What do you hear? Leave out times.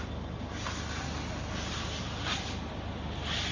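Hand trowels scraping wet screeding compound across a wall in repeated strokes from two workers at once, with occasional sharp taps.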